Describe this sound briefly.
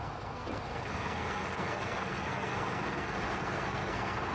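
An engine running steadily, with voices in the background.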